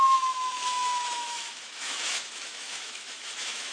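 A thin, steady whistling tone, sliding slightly down in pitch, fades out under two seconds in. It is followed by soft rustling and crinkling from a nylon puffer jacket and its packaging being handled.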